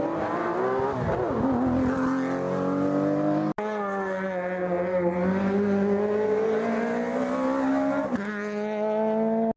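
Rally cars' engines revving hard through a tight bend, one car after another, the engine pitch falling and climbing again. The sound breaks off sharply twice, about three and a half seconds in and near the end, as one car's run gives way to the next.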